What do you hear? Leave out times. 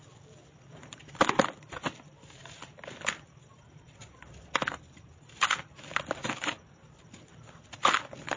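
Dry sand-cement chunks crunching and crumbling in bare hands over a plastic tub.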